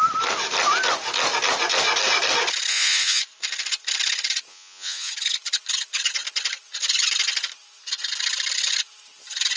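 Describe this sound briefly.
A metal hand file rasps along the edge of a laminated hardwood guitar neck, shaping the headstock.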